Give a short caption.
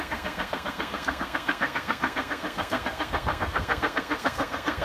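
Vale of Rheidol Railway No 7, a narrow-gauge 2-6-2 steam tank locomotive, working a train up the valley with a fast, even chuffing of its exhaust beats, heard from a distance across the valley.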